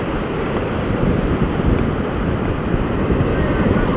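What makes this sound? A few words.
ocean waves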